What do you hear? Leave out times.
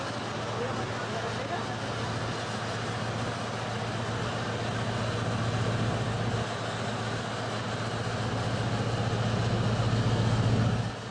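Steady rushing noise with a constant low hum, machinery and ventilation noise from around a cruise ship's funnel on the open deck.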